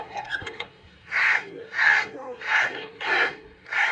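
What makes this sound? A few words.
bird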